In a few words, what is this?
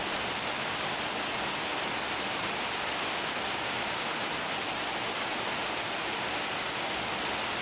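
rain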